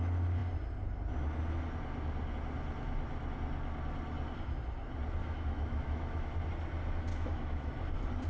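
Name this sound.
bus engine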